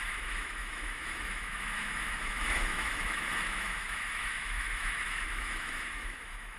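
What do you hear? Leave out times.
Snowboard sliding and carving over packed, groomed snow: a steady scraping hiss that swells and eases, with wind rumbling on the GoPro's microphone.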